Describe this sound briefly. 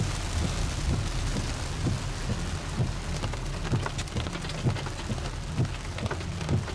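Heavy rain on a car driving through flooded streets, a dense steady rush of rain and water noise.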